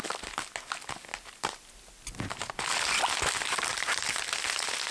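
Plastic poly mailer being handled and crinkled. Sharp crackles come first, then a denser, unbroken stretch of rustling from about two and a half seconds in that eases near the end.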